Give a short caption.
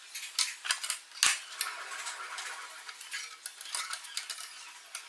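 Hand-cranked homemade three-roller bender rolling a flat steel strip into a ring: irregular metallic clinks, rattles and scraping as the steel runs through the rollers and its loose ends clatter.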